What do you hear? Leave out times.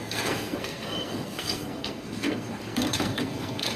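Reverse vending machine taking in returned glass beer bottles: its motor hums steadily while the bottles knock and clink against the intake and against each other. A few sharper glass clinks ring out.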